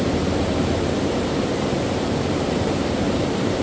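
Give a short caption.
Steady drone of cooling misting fans: a low, even motor hum under a constant rush of air.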